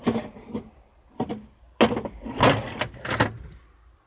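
Hard plastic clunks and knocks as a car's brake control power supply module is wrenched loose from its mounting by hand and lifted out. About six knocks over three and a half seconds, the loudest near the middle.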